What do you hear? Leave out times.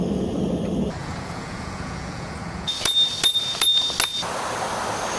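A hammer driving a metal tent peg into the ground.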